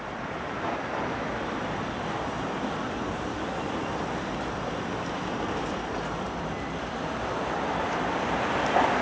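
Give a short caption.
Road traffic passing over a railroad grade crossing.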